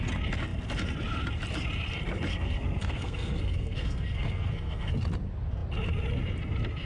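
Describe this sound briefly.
Radio-controlled rock crawler truck driving over stones: its electric motor and drivetrain run under a heavy low rumble, and repeated sharp knocks and scrapes come from the tyres and chassis hitting rocks.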